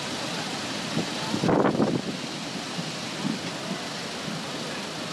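Storm seawater overtopping a harbour quay and pouring in a steady rush over its edge into the marina basin, with a brief, much louder burst about one and a half seconds in.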